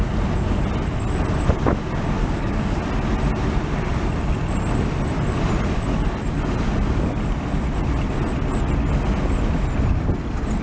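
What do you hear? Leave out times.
Steady engine and road noise of a vehicle driving at speed, heard from inside its cabin.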